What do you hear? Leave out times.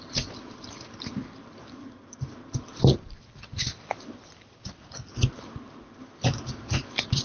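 Knife slicing fat away from a block of Kuroge Wagyu kamenoko (knuckle) while a gloved hand peels it back: wet crackling with irregular sharp clicks as the fat and membrane part from the meat.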